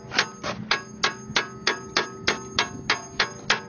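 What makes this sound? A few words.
hammer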